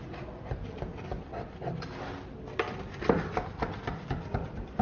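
A metal baking tin rubbing and scraping on a wooden chopping board, then a quick run of knocks and clicks about halfway through as the cake is worked out of the tin.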